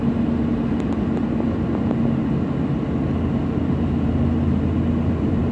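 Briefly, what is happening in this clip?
Steady road and engine noise of a moving vehicle, heard from inside its cabin: a low rumble of tyres and engine with faint held engine tones.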